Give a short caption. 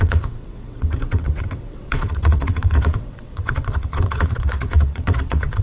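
Typing on a computer keyboard: quick runs of keystroke clicks broken by short pauses.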